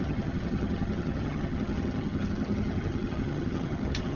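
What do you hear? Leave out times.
An engine running steadily at low revs.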